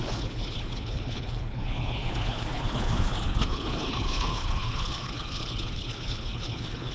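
Steady wind rumble on the microphone with waves washing on a shingle shore, while a fixed-spool reel is wound in to bring a hooked fish to the beach.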